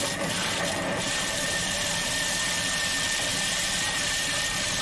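Thermomix food processor's motor running at speed 5 for a five-second chop, its blades whirring through halved mushrooms and spring onion stems with oil in the steel bowl. A loud, even whir with a steady high whine, starting just after the opening.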